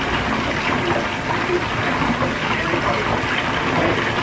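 Whole chicken deep-frying in a pan of hot oil: a steady sizzle with dense bubbling crackle.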